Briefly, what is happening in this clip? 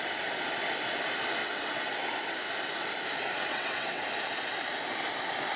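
Propane torch flame burning with a steady hiss while it heats a copper pipe elbow to soldering temperature.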